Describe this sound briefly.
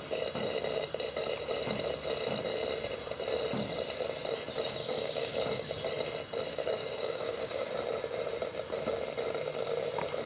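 Coleman gas camping lantern hissing steadily.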